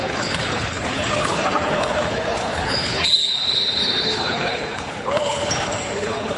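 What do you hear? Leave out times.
Basketball bouncing on a hardwood gym floor amid the voices of players and onlookers, all echoing in a large gym hall.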